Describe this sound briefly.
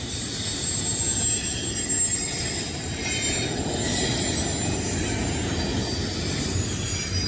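Double-stack intermodal freight cars rolling past: a steady rumble of steel wheels on rail, with high-pitched wheel squeal that swells and fades as the cars round the curve.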